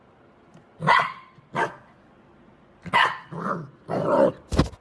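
Golden retriever puppy barking: five short barks, two spaced apart and then three close together, followed by a sharp knock just before the end.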